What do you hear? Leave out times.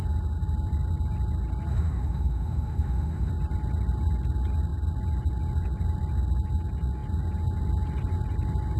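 Cabin noise of a Boeing 787 Dreamliner at takeoff power, its Rolls-Royce Trent 1000 engines and the airflow making a loud, steady low rumble through the takeoff roll and initial climb. A thin steady tone sits above the rumble.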